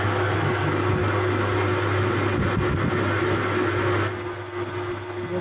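Lathe running with its motor humming steadily while a twist drill bores into a spinning white plastic rod, with a steady cutting hiss; the sound eases somewhat about four seconds in.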